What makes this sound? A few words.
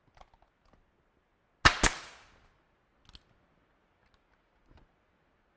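nail gun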